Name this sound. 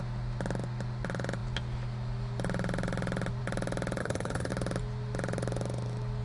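leather beveler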